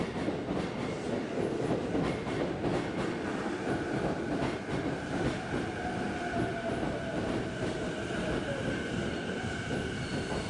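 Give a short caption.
JR East E233 series electric commuter train running into the station and slowing to a stop beside the platform, its wheels clattering over the rail joints.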